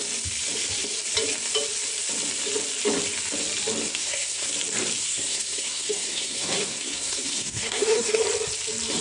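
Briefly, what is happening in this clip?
Sliced onions, shallots and whole spices sizzling in hot coconut oil, with a steady hiss throughout. A wooden spoon stirs them, scraping against the pot now and then.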